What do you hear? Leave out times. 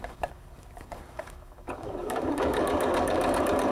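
Household electric sewing machine edge-stitching the folded hem of stretchy knit pants, its needle running in a fast, even rhythm.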